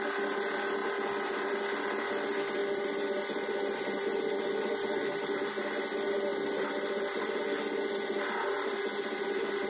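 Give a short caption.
Small benchtop metal lathe running steadily with its three-jaw chuck spinning: an even hum from the motor and gear drive.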